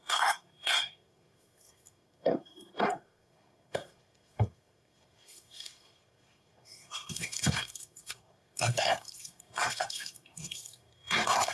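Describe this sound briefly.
A metal spoon tapping against a plate several times, clinking as scallions and pepper are knocked off into the pot. After a short pause.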